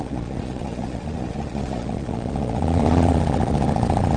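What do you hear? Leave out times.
Harley-Davidson V-twin motorcycle engine on the move, picked up by a phone in the rider's backpack.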